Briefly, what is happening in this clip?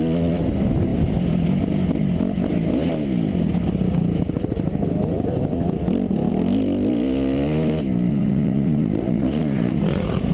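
2008 Honda CRF250R's single-cylinder four-stroke engine under hard riding, its pitch climbing and dropping again and again as the throttle is opened and shut between corners, heard close up from a helmet-mounted camera.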